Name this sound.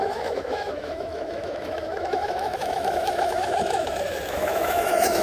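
RC boat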